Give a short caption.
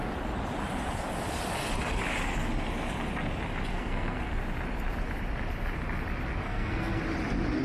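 Road traffic on a busy city avenue.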